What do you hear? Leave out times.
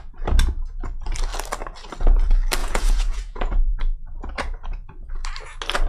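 Plastic wrap crinkling and tearing off a sealed Panini Recon basketball hobby box as it is unwrapped and opened by hand, a dense run of irregular crackles and rustles.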